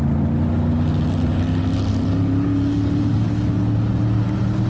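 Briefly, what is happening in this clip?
Lifted 4x4 mud trucks' engines revving hard through a mud pit, the pitch climbing and falling again and again as the throttle is worked.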